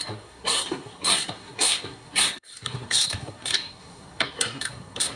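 Bronco tool-kit 13 mm socket ratchet clicking in short runs as it tightens the soft top's mounting bolts, the pawl ratcheting on each back-stroke.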